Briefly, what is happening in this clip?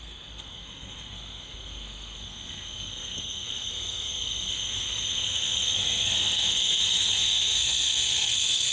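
Trenord electric train pulling into the platform.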